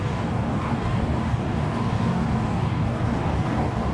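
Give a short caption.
Steady running noise inside a 521 series electric train at speed: a low rumble of wheels on rail with a faint steady high tone over it.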